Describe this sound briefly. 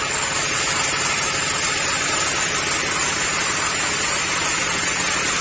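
A motor running steadily.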